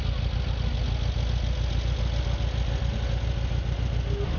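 Volkswagen Beetle's air-cooled flat-four engine running as the car drives slowly past, a steady low note.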